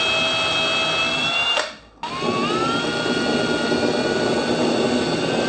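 Cordless combi drill with a 3mm bit boring a pilot hole into a beech dowel. The motor runs with a steady whine, stops about one and a half seconds in, then spins up again with a rising whine and keeps running.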